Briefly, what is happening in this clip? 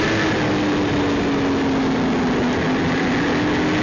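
Snowmobile engine running loud and close while riding. Its pitch slowly rises and falls several times as the speed changes along the trail, over a constant rushing noise.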